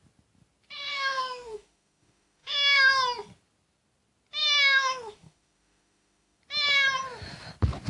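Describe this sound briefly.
Domestic cat meowing over and over.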